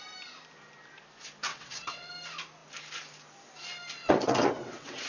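Animal calls: several drawn-out cries that rise and fall in pitch, with a loud sudden knock about four seconds in.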